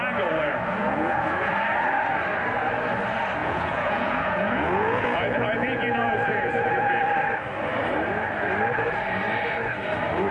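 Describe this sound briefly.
Drift cars, a BMW 3 Series and a Toyota Supra, sliding in tandem: engines revving up and down at high rpm over tyres squealing and skidding.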